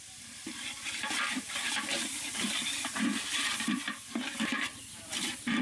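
Onions and green chillies sizzling in hot oil in a cooking pan, stirred and scraped with a spatula, with irregular scrapes and light knocks against the pan: the spice base for a prawn curry being fried.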